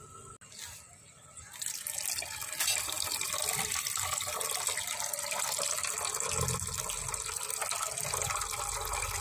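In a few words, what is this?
water pouring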